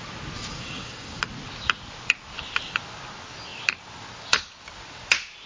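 Hand hammer striking a garnet-bearing rock to split it: a series of about eight sharp, separate knocks at an uneven pace, the hardest blows coming near the end.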